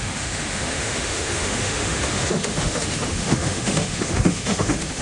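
Heavy rain and hail: a dense hiss of rain and water. From about halfway in, many sharp taps of hailstones striking the ground are added.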